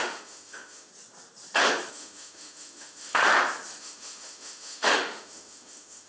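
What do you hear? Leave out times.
A room full of band students clapping a rhythm together.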